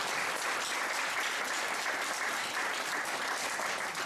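Audience applauding steadily, an even, dense clapping that fills the room.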